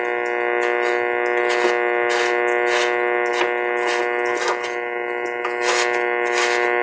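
A 1952 Westinghouse All-American Five tube radio's speaker giving a steady, buzzy hum between stations, with scattered crackles and ticks, as the tuning dial is turned.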